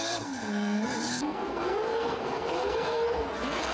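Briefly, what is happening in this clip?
Drift cars' engines revving hard, rising and falling in pitch again and again, over tyres squealing and skidding.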